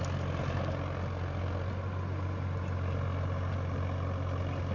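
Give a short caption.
Sonalika tractor's diesel engine running steadily under load as it drives a rotavator through dry soil.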